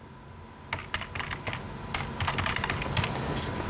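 Computer keyboard being typed on: a quick, uneven run of key clicks that starts about a second in and keeps going.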